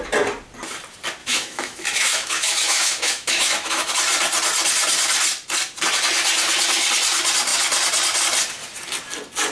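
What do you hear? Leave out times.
Fresh paint being scraped and sanded off by hand to bare metal with quick back-and-forth rubbing strokes, to give the headlight's earth connection a good contact with the car body.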